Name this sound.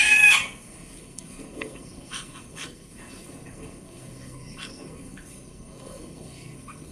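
bird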